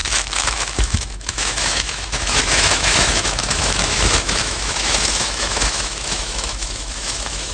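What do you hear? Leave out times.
Thin tissue paper being unfolded and pulled open by hand, crinkling and rustling in a continuous run of small crackles.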